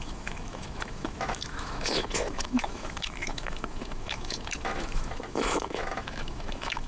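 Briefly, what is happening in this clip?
Close-miked eating of spicy sea snails: wet chewing and mouth sounds, with many small clicks as the shells are handled and the meat is pulled out.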